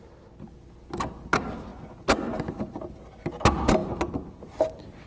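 A string of about eight sharp clicks and knocks of hard plastic and metal parts handled and fitted together by hand, as the original spare-tire studs are slid through the plastic spacer and the factory tire mount.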